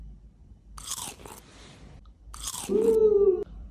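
Loud crunching bites into a small pumpkin-shaped sweet, twice, about a second in and again a little under three seconds in, followed by a short pitched hum-like sound.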